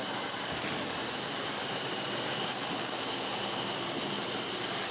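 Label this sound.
electric motor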